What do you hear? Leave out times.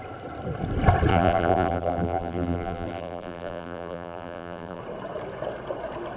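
Scuba diver breathing through a regulator, heard underwater.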